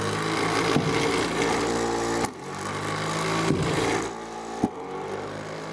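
A robot flywheel shooter's motor running with a steady whine, broken by four sharp thumps as wiffle balls are launched or land.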